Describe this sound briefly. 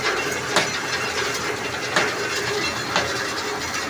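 Asphalt drum mix plant machinery running: conveyor belts, electric motors and the vibrating screen make a steady mechanical drone with a hum.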